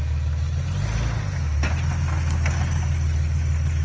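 Lifted Jeep Wrangler's engine running at a slow off-road crawl, a low steady rumble whose tone shifts briefly about a second in. A few faint knocks come near the middle.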